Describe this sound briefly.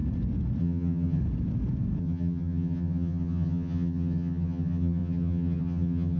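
Cabin noise of a Boeing 737-800 on its takeoff roll and climb-out: the CFM56 engines running at takeoff power, a steady low rumble with a faint high whine from the fans.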